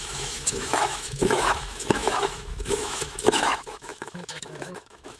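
Dry puffed rice rustling and pattering in a metal pot, then mixed with a spoon that clinks and scrapes against the pot. The sound is loud and dense for about four seconds, then thins to scattered clicks.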